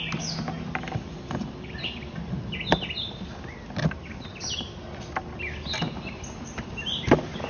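Small birds chirping again and again, with scattered sharp clicks and knocks from a plug and wires being handled, the loudest click near the end.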